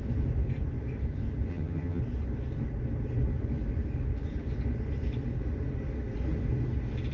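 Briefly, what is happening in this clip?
Steady low rumble of a passenger train running along the track, heard from inside the carriage.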